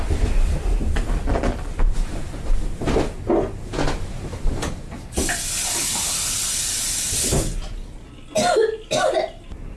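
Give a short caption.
Close-miked chewing of a raw red chili pepper.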